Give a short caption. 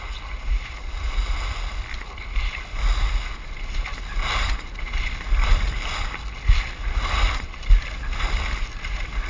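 Edges carving and scraping over groomed snow in a fast downhill run, with wind rumbling on the microphone.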